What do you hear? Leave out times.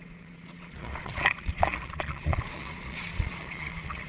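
A boat engine idling with a steady low hum.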